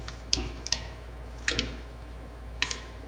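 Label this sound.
paper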